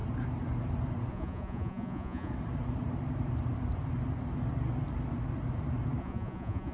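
Steady low rumble with a faint even hum, like a running vehicle's engine.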